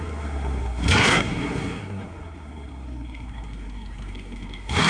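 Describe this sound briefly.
Chevrolet C8 Corvette's 6.2-litre V8 running loud through an NPP exhaust with sport catalytic converters: a fast steady idle.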